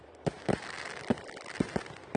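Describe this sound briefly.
Fireworks display.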